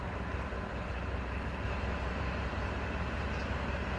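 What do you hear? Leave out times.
DR class 119 diesel-hydraulic locomotive running under power: a steady low engine throb under a steady whine, with a few sharp clicks.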